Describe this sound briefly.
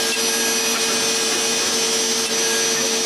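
DeWalt router on an X-Carve CNC machine running steadily with a high whine as it mills a walnut tray blank, together with the even rush of the dust-collection vacuum pulling through the dust hood.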